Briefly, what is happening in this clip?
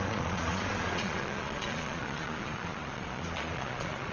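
Metal spatula clicking and scraping against a flat griddle as roti canai are turned and pressed, a handful of sharp taps at uneven intervals over a steady low hum.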